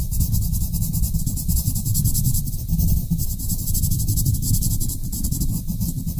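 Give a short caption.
Coloured pencil scratching across paper in many quick colouring strokes, close to the microphone.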